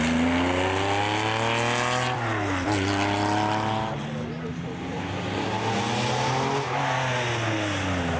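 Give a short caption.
Air-cooled flat-six of a Porsche 911 RS 3.0 rally car, revved hard up through the gears and lifted off again and again as it is driven flat out past the roadside.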